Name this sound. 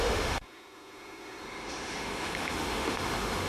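pigeon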